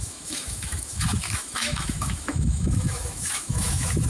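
Footsteps scuffing on stone and gravel, a few sharp clicks among irregular low rumbles, over a steady high chirring of crickets.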